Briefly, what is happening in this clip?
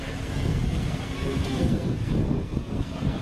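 Steady hum of a road bike spinning on a stationary turbo trainer as the rider pedals a warm-up, a level drone with a low rumble under it.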